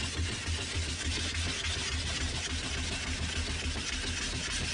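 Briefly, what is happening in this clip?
Abrasive rubbed by hand back and forth over a steel cleaver blade in quick, continuous strokes: hand sanding of the blade's flat.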